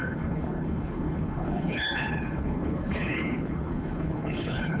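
Domestic cat meowing several times while carrying a stuffed toy in its mouth, faint, wavering calls spread a second or so apart.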